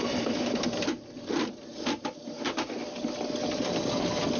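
Drill-driven flexible-shaft drain cleaner, a Ridgid K9-204, spinning its cable in a kitchen sink drain with a steady whirring rattle. It stops about a second in, a few clicks and knocks follow, and it starts again about three seconds in.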